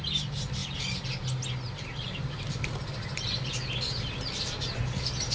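Small cage birds chirping and fluttering in a wire cage: many short, high chirps scattered throughout, over a steady low hum.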